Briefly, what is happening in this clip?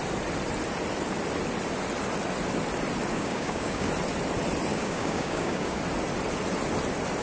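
Steady rush of a fast river current flowing past.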